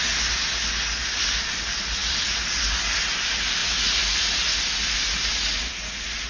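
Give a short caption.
Thousands of burning matches in a match-built volcano.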